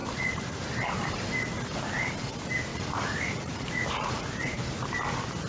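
Footsteps scuffing on a leaf-strewn dirt path, about one a second. Behind them a high two-part call, a short held note then a rising one, repeats about every half-second.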